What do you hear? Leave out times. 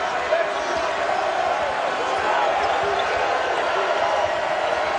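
Steady crowd chatter in a basketball arena, with a basketball being dribbled on the hardwood court.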